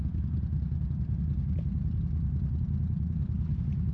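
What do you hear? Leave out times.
ATV engine running steadily, its revs changing little.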